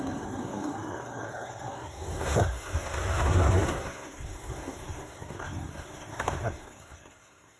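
Chainsaw engine dying away, then a sharp crack, a loud low rushing crash and another crack a few seconds later.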